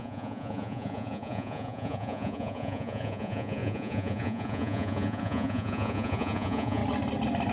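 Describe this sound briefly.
Boosted small-block drag race car engines idling and revving on the track, with rising and falling revs.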